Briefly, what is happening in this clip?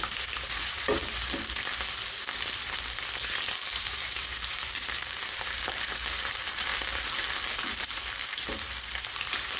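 Pork tocino sizzling and crackling steadily in hot oil in a skillet, with a few light clicks of a spatula as the slices are turned.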